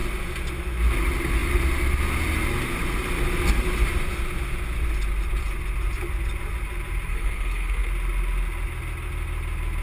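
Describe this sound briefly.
M35A2 deuce-and-a-half's multifuel diesel engine, heard from inside the cab.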